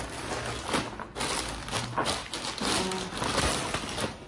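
Plastic courier bag and bubble wrap crinkling and rustling as a package is handled and opened, dying down near the end.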